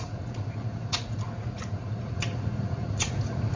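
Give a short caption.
A low steady hum with a few faint, sharp clicks.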